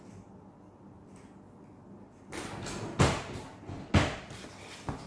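Small cardboard product box being opened by hand: rustling and scraping of the flaps and the paper inside, with sharp knocks about three and four seconds in and a lighter one near the end.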